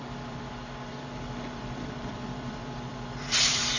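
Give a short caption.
Sperry rail-inspection truck idling with a steady hum.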